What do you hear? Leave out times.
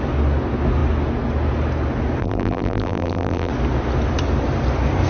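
A wooden spatula stirring roasted potato slices on a parchment-lined sheet pan.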